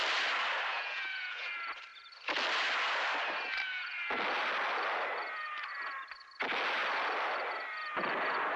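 Gunshot blasts with ricochet whines, heard as five sudden loud blasts. Each trails off over a second or two with several falling whistling tones.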